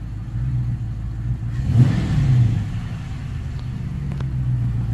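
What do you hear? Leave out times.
A 5.7 L Hemi V8 idling steadily.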